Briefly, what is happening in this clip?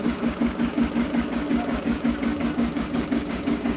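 R.A. Lister diesel engine driving a generator, running steadily with an even, rapid exhaust beat.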